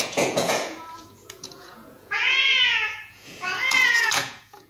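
A cat meows twice, each meow rising and then falling in pitch: the first about two seconds in and the second about a second later. Before them, at the start, comes a short, loud scuffling noise.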